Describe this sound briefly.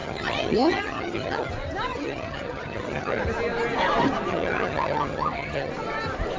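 Crowd of spectators chattering, with many voices overlapping into a steady babble and no single voice standing out.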